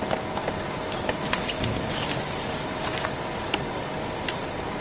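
Steady background hiss with a faint steady hum, broken by scattered short sharp clicks and taps at irregular intervals, the sharpest about a third of half a second in.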